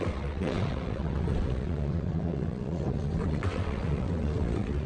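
Skateboard wheels rolling on a smooth concrete floor, a steady low rumble, with two sharp clicks from the boards, one near the start and one past the middle.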